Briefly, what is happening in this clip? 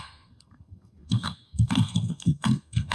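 Typing on a computer keyboard.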